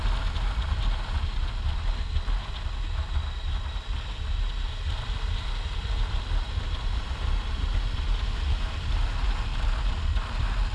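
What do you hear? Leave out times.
Motorcycle riding along a paved road: its engine running under a heavy, steady rumble of wind on the microphone.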